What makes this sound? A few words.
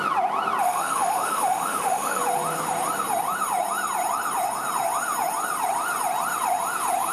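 siren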